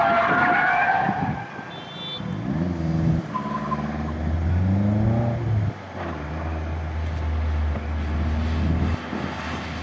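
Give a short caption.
Nissan 240SX (S14) drift car sliding under power.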